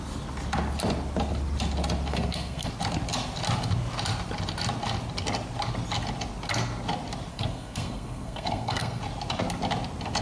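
A small screwdriver being turned in a stubborn screw in a plastic Buzz Lightyear action figure: irregular light clicks and taps, several a second.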